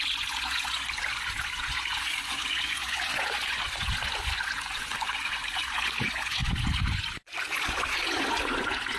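Muddy paddy-ditch water trickling steadily, with a few dull thumps about six and a half seconds in.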